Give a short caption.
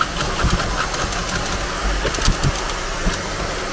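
Detailing brush scrubbing over car dashboard and vent plastics, making light rustling and small irregular clicks and taps.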